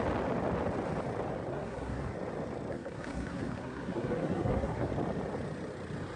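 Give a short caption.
ATV engines running as quad bikes drive across snow, the engine note rising and falling with the throttle.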